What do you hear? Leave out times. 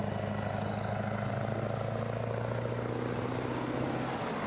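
Diesel engine of a road-train truck hauling bulk tanker trailers, running steadily as it drives past, with a constant low drone and road noise.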